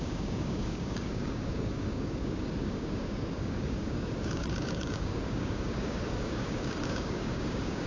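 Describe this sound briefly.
Ocean surf breaking and washing over a rocky shore, a steady rush with wind buffeting the microphone.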